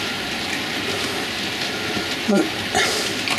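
Steady rushing hiss of a model railway freight train running along the layout's track, with a brief murmur of a man's voice about three-quarters of the way through.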